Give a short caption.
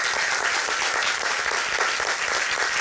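Audience applauding, a dense and steady clatter of many hands clapping.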